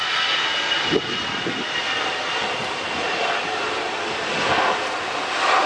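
Jet airliner engines running: a steady rush of engine noise with a thin high whine, swelling briefly about two-thirds of the way in.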